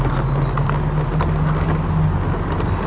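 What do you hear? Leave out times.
Radio Flyer tricycle rolling over asphalt: a light, gritty patter from its small wheels on the road, with faint scattered clicks.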